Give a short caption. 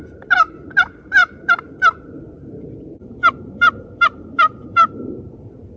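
Wooden box turkey call stroked in three runs of hen-turkey yelps: five notes, a pause, five more, a pause.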